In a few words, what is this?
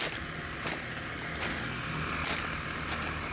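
footsteps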